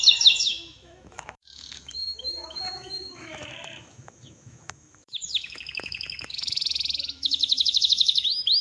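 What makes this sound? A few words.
bird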